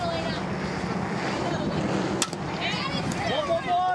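A softball bat hitting a pitched ball: one sharp crack about two and a half seconds in. Voices call out around it, and wind rumbles on the microphone.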